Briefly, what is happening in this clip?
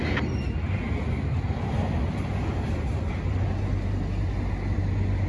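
Double-stack intermodal freight train's well cars rolling past close by: a steady rumble of steel wheels on rail.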